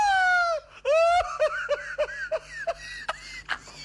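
High-pitched laughter: one long squealing cry that falls a little in pitch, then a run of quick, short 'ha' bursts that die away into breathy gasps.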